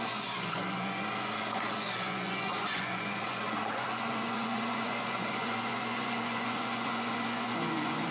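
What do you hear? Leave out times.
Electric juicer motor running with a steady hum as baby cucumbers are pressed down its feed chute.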